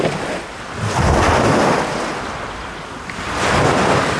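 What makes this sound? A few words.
ocean waves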